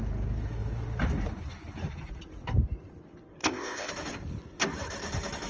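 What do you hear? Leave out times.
Vintage Willys flat-fender Jeep's four-cylinder engine running and revving up and down as it climbs a rock obstacle.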